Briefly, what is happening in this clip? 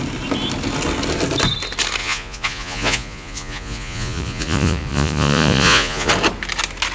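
Blue painter's tape being peeled off a van's painted sill and body panel, a crackling rip that comes in several long pulls with quieter pauses between them.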